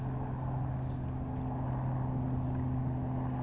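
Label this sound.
boat motor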